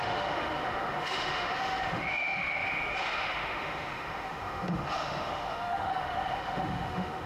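Echoing indoor ice-rink ambience during hockey play: a steady arena hum with sharp clacks of sticks and puck about one, three and five seconds in, and a brief high steady tone lasting about a second, a little after two seconds in.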